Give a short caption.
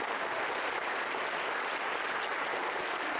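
Long applause from a large crowd, many hands clapping at a steady level.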